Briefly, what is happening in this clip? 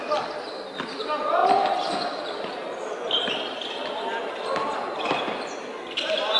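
Basketball game sound in a sports hall: a ball dribbling on the hardwood court in short sharp bounces, with voices over it.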